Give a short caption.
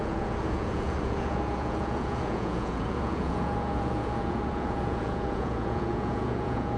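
Bulldozer's diesel engine running steadily, with a high steady whine over a dense low rumble.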